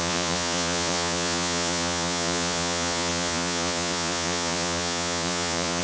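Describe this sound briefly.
Small mountain waterfall cascading down a rock face: a steady rush of falling water.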